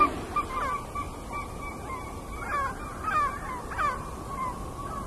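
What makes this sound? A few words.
paper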